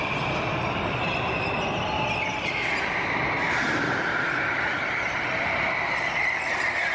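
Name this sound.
go-kart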